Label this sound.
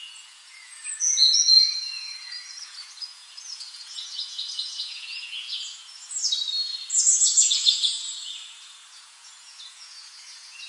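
chirps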